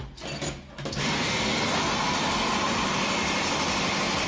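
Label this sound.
power tool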